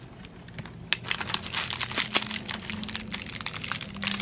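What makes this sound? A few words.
cat toy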